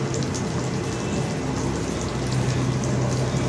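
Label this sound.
frying fish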